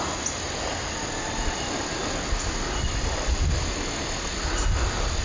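Insects trilling steadily, with a faint high tick about every two seconds. Wind gusts rumble on the microphone a few times, near the middle and later on.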